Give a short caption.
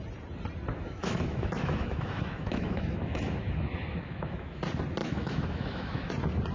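Aerial fireworks shells bursting.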